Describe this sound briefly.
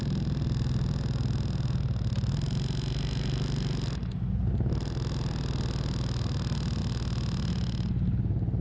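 Loaded logging truck's engine running as it crawls along a muddy dirt road: a steady low drone, with a higher hiss that cuts in and out several times.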